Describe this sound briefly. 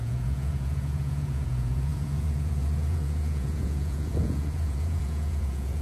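Twin-turbo LS V8 in a 1973 Chevrolet Caprice convertible being started: two clicks.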